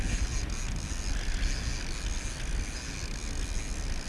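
Steady low rumble of wind and sea around a sportfishing boat, with wind buffeting the microphone and a hiss of water along the hull.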